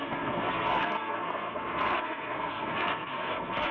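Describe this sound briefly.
Brazing torch flame hissing steadily at copper refrigerant-line joints on an air-conditioning reversing valve, with scattered sharp clicks.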